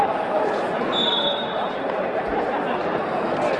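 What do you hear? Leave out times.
Many voices talking and calling out across a large echoing sports hall.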